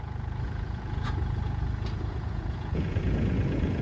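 Kubota L4018 tractor's three-cylinder diesel engine idling steadily, with two short clicks about a second apart partway through.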